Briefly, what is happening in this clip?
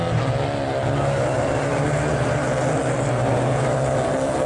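Renault Clio race cars' engines running hard at high revs as they lap the rallycross circuit, the pitch rising and falling with gear changes.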